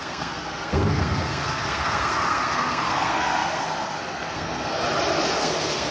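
Tipper semi-truck unloading coal: the engine runs steadily, a sudden loud low thud comes about half a second in, and a rushing noise follows.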